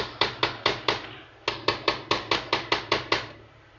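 Rapid, evenly spaced sharp taps of a hand tool on the hard plastic of an HP 53A toner cartridge part, about four or five a second, with a short break just after a second in and stopping shortly before the end.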